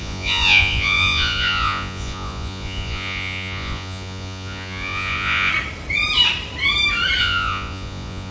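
Several birds calling together in two loud bouts of short, arched, overlapping notes, one about a second in and another from about five to seven seconds in.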